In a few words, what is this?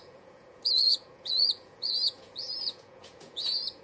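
pigeon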